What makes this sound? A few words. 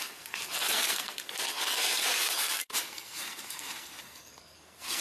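vegetation rustling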